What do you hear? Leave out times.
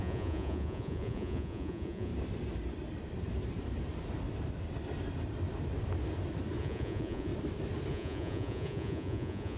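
Union Pacific manifest freight train's cars passing close at speed: a steady, loud rolling rumble of steel wheels on rail that never lets up.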